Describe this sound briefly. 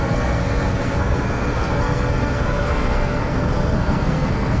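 Honda Ruckus scooter riding along at a steady speed: its engine running evenly under a heavy rush of wind and road noise.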